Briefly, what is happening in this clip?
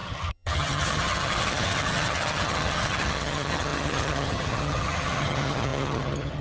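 GAZ-66 army truck's engine running as it fords a river.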